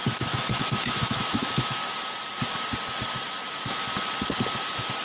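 Typing on a computer keyboard: a quick run of keystrokes about half a second in, then two shorter runs of key clicks.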